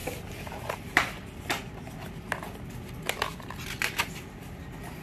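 Paper pages of a picture book being handled and turned: a string of short rustles and flicks, about nine in five seconds.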